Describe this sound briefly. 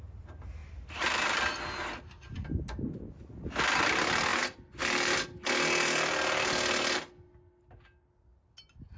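Milwaukee M18 cordless 1/2-inch impact wrench hammering in four loud bursts, tightening bolts on a semi truck's torsion bar mount, with a steady motor whine under the hammering. Before it, only light clicks of handling.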